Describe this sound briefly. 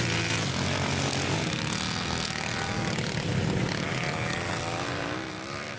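Vintage motocross motorcycle engines revving hard as the bikes race past, the pitch rising and falling over and over as the riders open and close the throttle.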